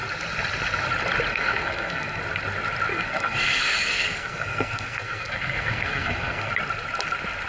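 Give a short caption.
Scuba diver breathing through a regulator, heard underwater.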